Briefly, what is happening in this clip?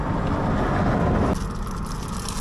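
A road vehicle passing close.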